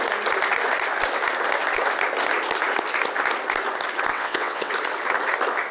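Audience applauding: many hands clapping together, easing off a little near the end.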